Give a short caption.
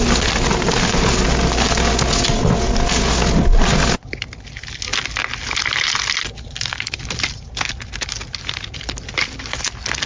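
Hands crushing and crumbling blocks of soft white gym chalk: dry crunching with many short, sharp cracks as chunks break apart.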